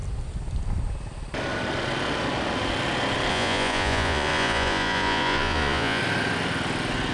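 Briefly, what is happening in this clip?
Small motorbike engines running in town street traffic, the noise swelling and easing as bikes pass.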